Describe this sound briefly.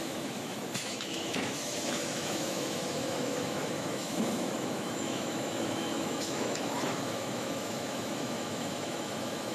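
PP honeycomb board extrusion line running: a steady machinery hiss and hum.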